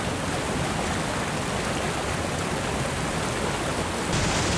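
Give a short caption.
Small waterfall splashing over rocks into a pool: a steady, even rush of water.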